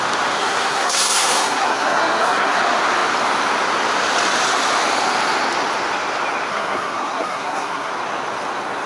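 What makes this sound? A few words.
road traffic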